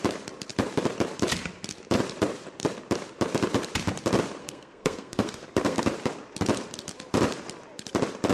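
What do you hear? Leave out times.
Fireworks barrage firing.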